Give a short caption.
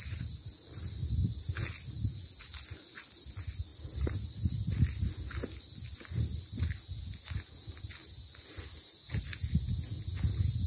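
A chorus of cicadas buzzing as one continuous high-pitched hiss.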